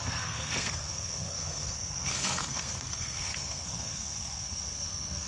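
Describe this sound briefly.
Forest insects buzzing steadily at one high pitch.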